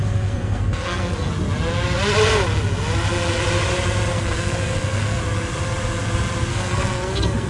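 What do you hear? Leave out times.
Quadcopter drone's propellers whining as it flies overhead, the pitch rising and falling as it manoeuvres.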